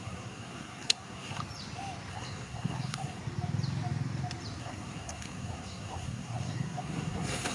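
Background birdsong: short high chirps sliding downward, repeated every half second or so, over a steady series of faint low notes about three a second. A single sharp click about half a second in.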